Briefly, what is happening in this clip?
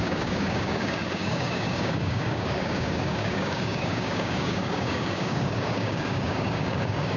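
Double-stack intermodal freight train's container well cars passing close by: a loud, steady noise of steel wheels running on the rails that holds without letting up.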